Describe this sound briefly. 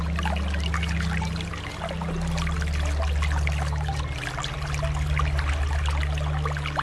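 Swimming pool water trickling and lapping in a steady stream of small splashes, over a low steady hum.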